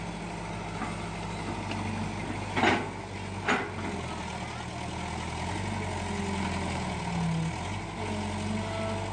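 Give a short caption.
Kobelco Yutani SK045 excavator's diesel engine running steadily, its pitch shifting as the hydraulics take load. Several sharp snaps and knocks, two of them close together, come as the bucket works through brush and small trees.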